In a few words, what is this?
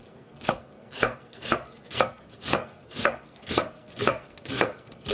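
chopping and frying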